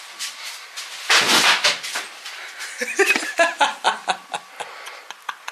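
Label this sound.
laughter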